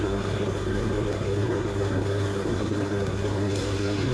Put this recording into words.
laundy at sunday noon, the recorder turns a rather boring activity into a sonic experience.